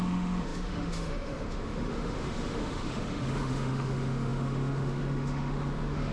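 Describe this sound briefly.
Honda Civic's D-series four-cylinder engine at full effort on a track lap, heard from inside the cabin.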